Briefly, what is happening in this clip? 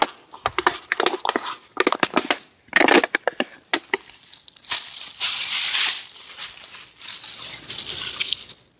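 Plastic bottle being crushed by hand.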